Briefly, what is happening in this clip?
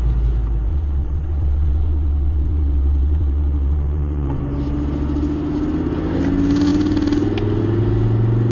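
Ford Focus ST's engine and tyre rumble heard from inside the cabin on wet tarmac.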